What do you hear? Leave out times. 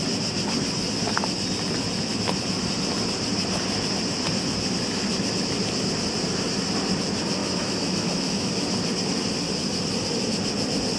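Cicadas chirring steadily, with the low rumble of a distant freight train underneath.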